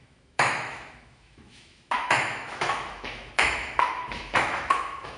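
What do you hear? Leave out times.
Table tennis rally.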